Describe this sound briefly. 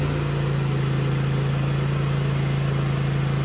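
A few clunks and knocks.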